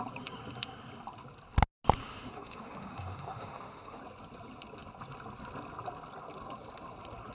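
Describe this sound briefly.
Underwater sound of a scuba dive.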